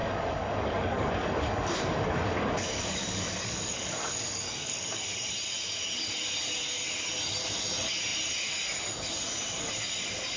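Train moving through the station, with a loud, high-pitched metallic squeal from its wheels on the rails setting in about two seconds in and holding.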